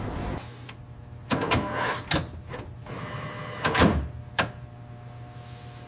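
A loud rushing noise cuts off about half a second in, leaving a steady machine hum with a handful of sharp knocks and clatters.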